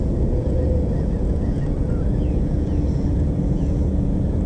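Steady wind rumbling on the microphone, with a faint constant hum underneath.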